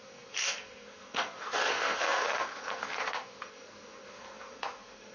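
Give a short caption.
Whole coffee beans scooped with a tablespoon from a bag and tipped into the bowl of a Bosch electric coffee grinder.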